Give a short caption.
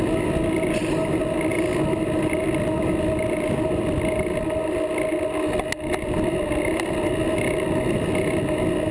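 Wind buffeting the microphone of a camera mounted on a moving road bike, a loud steady rush with a constant hum from the tyres rolling on pavement.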